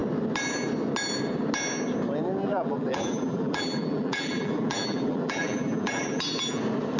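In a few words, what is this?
hammer on anvil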